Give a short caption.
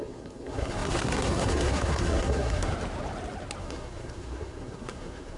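A large colony of pigeons cooing continuously. Rushes of flapping wings cut through it.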